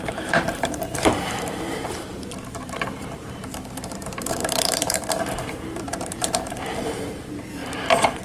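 Small clicks and taps of fingers handling a plastic action figure's head as its face and hair pieces are pressed into place. There are two sharp clicks in the first second and a half and a short rustle around the middle.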